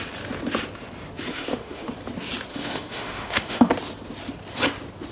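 Cardboard lipstick boxes and their paper packaging being handled: light rustling with several sharp taps and clicks.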